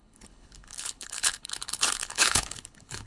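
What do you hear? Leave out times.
Trading cards and plastic card holders handled by gloved hands: crinkling, scraping rustles with sharp little clicks. They come in two spells.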